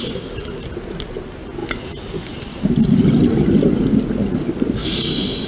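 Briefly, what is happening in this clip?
Scuba diver breathing through a regulator underwater.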